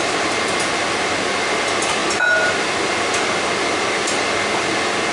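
A single ringing clink, a utensil striking a glass mixing bowl, about two and a half seconds in, over a steady background hiss.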